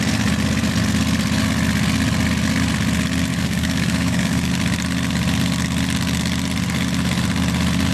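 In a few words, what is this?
drag car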